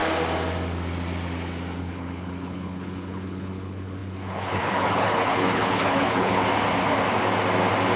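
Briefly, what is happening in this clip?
Old Schlüter tractor diesel engines running under load as they drive forage harvesters chopping maize.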